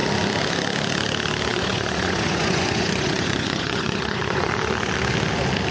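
Go-kart engines running steadily as two karts lap the track at speed.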